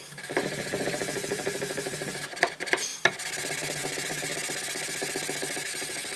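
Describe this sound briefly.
A 1000-grit sandpaper strip on a block is rubbed by hand along a heat-treated steel knife blade, a finishing pass.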